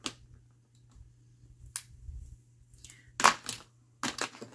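A few light clicks and taps of small objects being handled and set down on a work table, the loudest cluster about three and a half seconds in, over a low steady hum.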